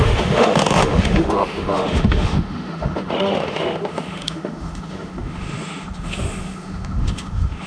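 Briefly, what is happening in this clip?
Wind noise on a camera microphone aboard a fishing boat, uneven and low.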